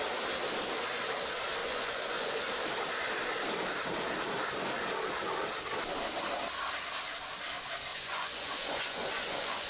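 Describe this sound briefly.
Pressure washer jet blasting water onto a rusty lawn tractor: a steady hissing spray whose tone shifts as the jet moves over metal, tyres and concrete.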